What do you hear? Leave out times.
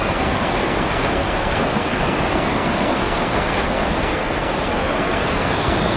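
River rapids rushing: a steady noise of water running down the rapids and under the ice.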